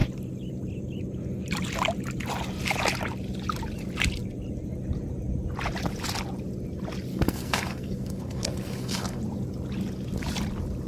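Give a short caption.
Water splashing and dripping in short, irregular bursts as a monofilament current net holding caught fish is lifted through shallow, grassy water, over a steady low hum.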